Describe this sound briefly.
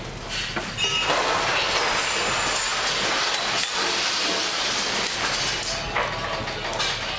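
Loud, steady rushing noise of a storm at sea inside a ship's lounge, with repeated knocks and clatters of loose objects and fittings as the ship works in heavy seas.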